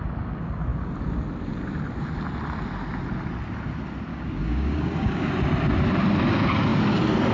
Soundscapes > Urban
Car passing by, recorded with a mobilephone Samsung Galaxy S25, recorded in windy and rainy evening in Tampere suburban area. Wet asphalt with a little gravel on top and car had wintertyres